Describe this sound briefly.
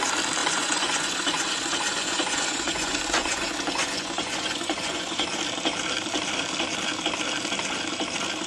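Home-built model V8 electromagnetic coil engine running steadily: a fast, even mechanical clatter with a steady hum underneath.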